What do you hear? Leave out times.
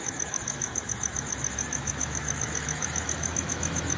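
Night insect chorus: a steady, high-pitched, rapidly pulsing trill, with a low rumble underneath that swells and fades.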